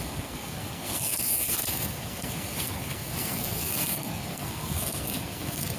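Dry straw and dirt rustling and scratching as a cat paws and swats at the ground, with the loudest burst of scratching about one and a half seconds in.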